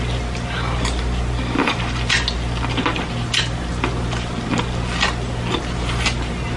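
Close-miked eating sounds from biting and chewing corn on the cob: scattered crisp clicks and crunches at irregular intervals, over a steady low hum.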